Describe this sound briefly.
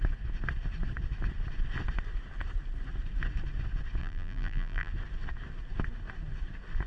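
GoPro camera strapped to a Staffordshire bull terrier's back, jostled as the dog moves: a steady low rumble with rapid irregular knocks and clicks from the mount and the dog's steps.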